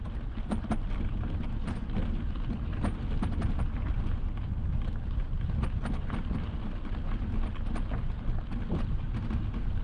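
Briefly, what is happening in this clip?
Riding noise from an e-mountain bike on a dirt trail: wind buffeting the microphone with a deep rumble, and the tyres and frame rattling over rough ground in many small clicks.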